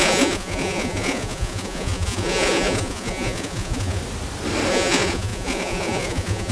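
A woman breathing audibly in and out through a close microphone, one breath about every two and a half seconds, four breaths in all, while she holds a yoga lunge.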